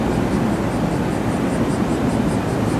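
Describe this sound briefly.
A freight train rolling through a station at speed: a steady, even noise of wagon wheels on the rails.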